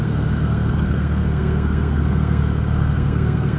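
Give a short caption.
Steady low drone of a running generator engine.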